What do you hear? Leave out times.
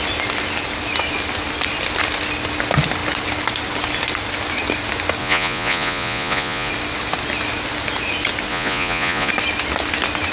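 Wild turkeys stepping about on dry, wet forest leaf litter: quiet, scattered light ticks and rustles.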